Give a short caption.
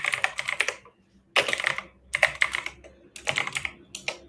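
Typing on a computer keyboard, picked up over a video-call microphone.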